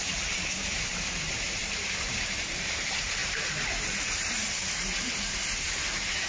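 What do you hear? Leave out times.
Steady rushing hiss of running water, like a stream or small cascade, with faint distant voices.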